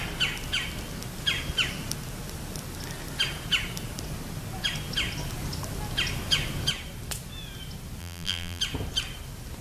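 Pileated woodpecker calling: short, falling notes in groups of two or three, repeating every second or so, with a brief different warbling call about seven seconds in, over a steady low rumble.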